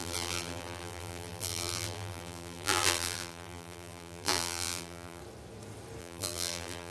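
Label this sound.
stir-frying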